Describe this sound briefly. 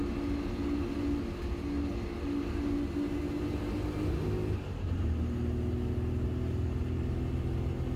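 Nissan 300ZX engine heard from inside the cabin while the car is driven at speed on a circuit. The revs climb steadily through each gear and fall sharply at a few gear changes or lifts off the throttle.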